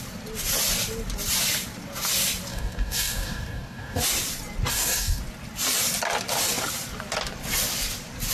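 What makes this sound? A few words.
broom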